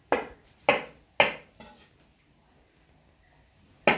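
Chef's knife cutting through buffalo mozzarella and knocking on a wooden cutting board: three sharp knocks about half a second apart, then one more near the end.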